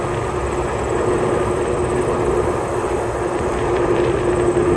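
Wheels rolling over an asphalt path at riding speed, with wind noise on the microphone and a steady hum underneath.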